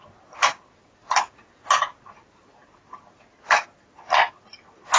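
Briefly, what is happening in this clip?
Hand-cranked wooden automaton's mechanism clacking as the crank is turned: about twenty sharp wooden clicks and knocks at uneven intervals, some in quick pairs, as the figure's parts are driven.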